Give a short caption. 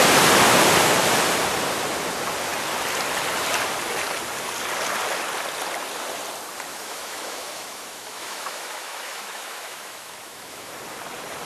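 Ocean surf, waves washing in and drawing back in slow swells, with two big surges.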